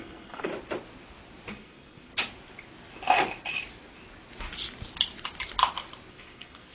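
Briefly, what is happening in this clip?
Kitchen knife cutting into a raw whole chicken on a wooden cutting board.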